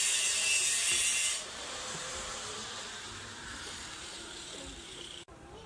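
Steady high-pitched insect buzzing that cuts off abruptly about one and a half seconds in, leaving a quieter outdoor background with faint chirps and soft knocks from the fish tray being handled.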